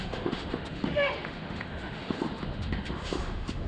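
Tennis ball being struck by rackets and bouncing on a hard court during a rally, a series of sharp pops with the loudest hit about a second in.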